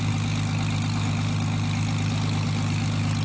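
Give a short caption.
A Hawker Hurricane Mk.I's Rolls-Royce Merlin III V12 aero engine idling on the ground, with a steady, even beat.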